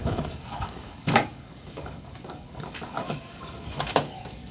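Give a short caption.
Scattered clicks and knocks of hands working the hoses and fittings of a motorcycle carburetor as it is taken off.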